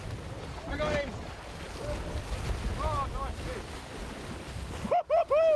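Wind buffeting the microphone over the sea and the boat's low rumble, with faint distant calls. Near the end a loud yell rings out, its pitch falling away, as the hooked fish jumps clear beside the boat.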